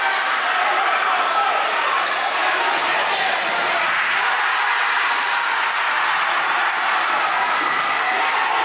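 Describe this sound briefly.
Basketball game in a gymnasium: steady crowd chatter and calls from the stands and bench, with the ball bouncing on the hardwood floor as it is dribbled.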